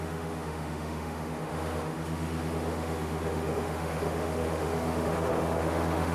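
Paramotor engine and propeller running steadily in flight, a constant droning hum that grows gradually louder through the second half.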